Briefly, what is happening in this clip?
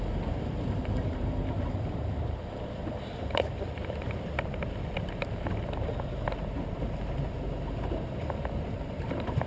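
A small boat underway on choppy harbour water.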